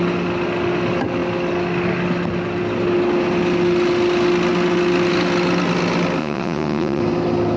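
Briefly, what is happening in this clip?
Tractor engine idling steadily, an even hum with a constant pitch.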